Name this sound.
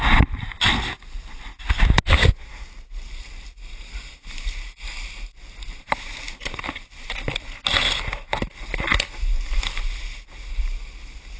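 rustling vegetation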